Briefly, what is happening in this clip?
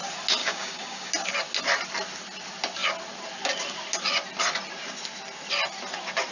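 Steel ladle stirring a simmering tomato kurma in a steel kadai, with frequent clicks and scrapes of metal on the pan.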